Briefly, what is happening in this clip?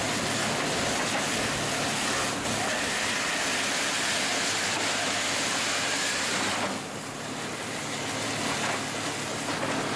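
Electric-driven dowel mill running with a pole feeding through its feed rollers: a loud, steady machine din with a low hum and the hiss of wood being shaved.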